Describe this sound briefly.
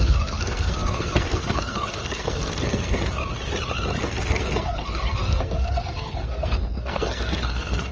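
1/10-scale RGT Jeep Rubicon RC rock crawler working over loose rocks: a high, wavering whine from its electric motor and gearbox, with scattered small clicks and knocks of tyres and chassis against stone.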